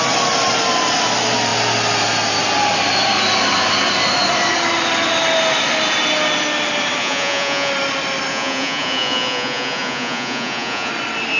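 F-16 jet engine running on the ground: a loud steady rushing hiss with several whining tones that slowly fall in pitch.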